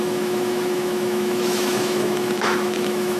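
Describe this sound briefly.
A faint steady hum.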